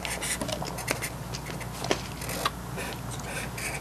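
A marker drawing on paper: faint, scratchy strokes with a few soft ticks as the tip moves and lifts.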